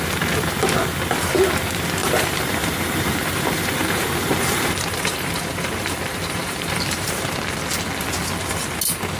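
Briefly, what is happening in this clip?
Creamy rosé tteokbokki sauce bubbling and sizzling in a nonstick frying pan, with a wooden spatula scraping and knocking against the pan as it is stirred.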